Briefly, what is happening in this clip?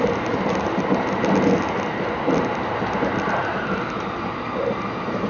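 Interior running noise of the Thunderbird limited express electric train at high speed: a steady rolling rumble and rush of wheels on rail heard inside the carriage.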